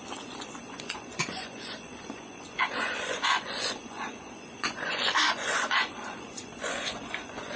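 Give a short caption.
Close-up eating sounds of spicy ramen noodles.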